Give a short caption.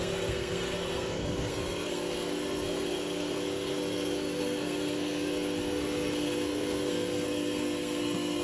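Small automatic-feed CNC wood lathe running and turning a wooden blank, a steady machine hum with a constant noisy cutting sound.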